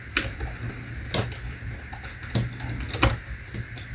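Small screws being driven by hand with a screwdriver to fasten a replacement laptop LCD screen: about five sharp, irregular clicks and taps.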